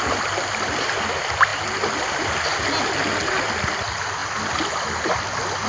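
Steady rush of flowing river water. A single brief, high-pitched chirp about one and a half seconds in.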